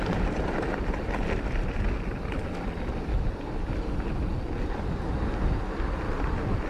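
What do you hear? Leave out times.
Mountain bike rolling along a rough trail: steady tyre noise with scattered clicks and rattles from the bike, and wind buffeting the microphone.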